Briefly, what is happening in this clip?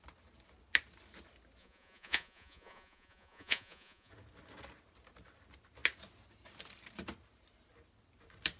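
Wire cutters snipping the support wires in a wooden beehive frame.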